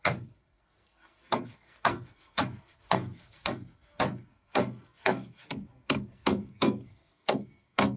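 Steel-handled hammer striking the top of a wooden stake again and again, driving it in tight under wooden roof shuttering. The blows come about two a second, with a short gap about half a second in.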